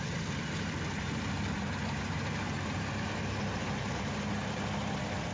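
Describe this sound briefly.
Kubota DC-95 combine harvester's diesel engine running at a steady, unchanging pitch as the machine harvests rice.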